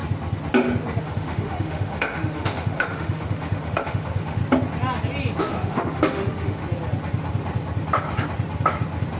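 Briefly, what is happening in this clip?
Bandsaw mill's engine running steadily at idle with a fast, even low pulse.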